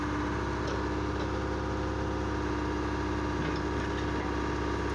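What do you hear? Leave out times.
Diesel engine of a wheeled scrap-handling excavator running steadily close by.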